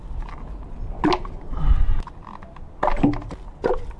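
Hands pulling at rubber hoses and plastic fittings on top of a car engine: three sharp clicks or knocks, about a second in, at three seconds and near the end, with a low rumble about two seconds in.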